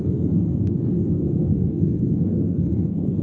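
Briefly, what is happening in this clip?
Jet engines of a Ryanair Boeing 737 at takeoff power, heard from inside the cabin as a loud, steady, deep rumble through the takeoff roll, liftoff and climb-out.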